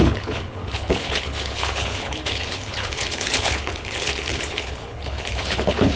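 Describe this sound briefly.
Packaging being handled: rustling, scraping and scattered knocks as dark foam packing inserts are lifted out of a cardboard box and the box is moved about.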